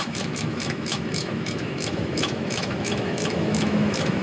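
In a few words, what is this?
ratchet wrench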